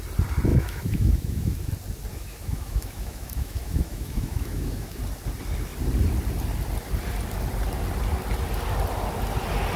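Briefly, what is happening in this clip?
Gusty storm wind buffeting the microphone in uneven low rumbles.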